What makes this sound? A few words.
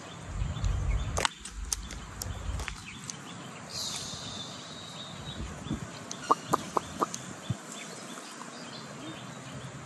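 ambience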